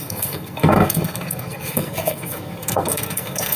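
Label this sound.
tap water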